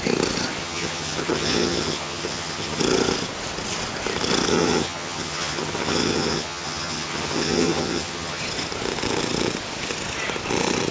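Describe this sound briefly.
Orange tabby cat purring while being stroked on the head and chin, a sign of contentment.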